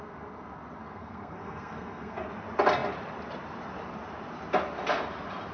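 Hydraulic demolition shear on a CAT excavator working steel struts over a steel skip, the excavator running steadily. A loud metallic clank with brief ringing about two and a half seconds in, then two more clanks about four and a half seconds in, a short moment apart.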